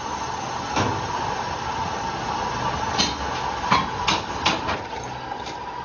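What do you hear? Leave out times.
Pillar drill press machining cast-iron pump bodies: a steady machine hum broken by sharp metallic knocks and clanks as the castings are handled and cut.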